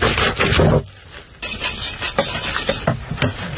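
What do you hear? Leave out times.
Rubbing and scraping on a whole sturgeon as it is wiped down with a cloth and its bony scutes are scraped off with a knife, with several sharp knocks of the knife and fish on the table.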